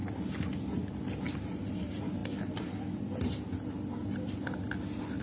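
Plastic parts of an air-cooler submersible pump clicking and rubbing as the impeller cap is fitted back onto the pump body, with one sharp click about three seconds in. A steady low hum runs underneath.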